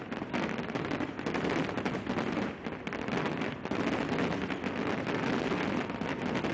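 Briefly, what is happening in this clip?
A large aerial fireworks display going off without pause: many overlapping crackles and bangs, with crowd voices underneath.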